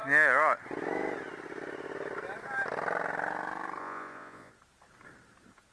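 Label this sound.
motorcycle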